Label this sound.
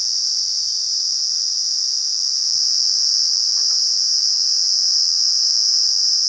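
cicada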